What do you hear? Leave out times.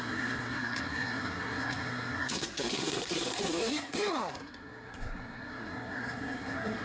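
Impact wrench on wheel lug nuts, fired in three short bursts, each winding down with a falling whine, over a steady motor hum.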